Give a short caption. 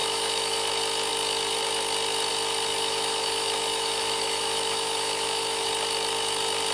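Einhell Pressito hybrid air compressor running steadily with an even hum as it inflates a latex balloon through its hose.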